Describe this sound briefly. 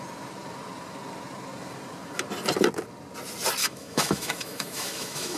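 Handling noise inside a car.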